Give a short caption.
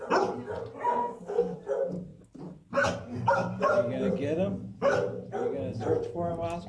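Many dogs barking in shelter kennels: a loud, dense chorus of overlapping barks that carries on throughout, easing off briefly a couple of times.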